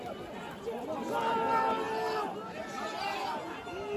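Crowd of protesters and police shouting and talking over one another at close range, with one loud drawn-out shout held on a single pitch about a second in.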